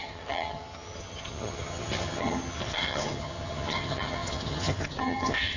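Hollow metal chair-frame tubes knocking and clinking against each other and the tiled floor as they are fitted together, several knocks ringing briefly.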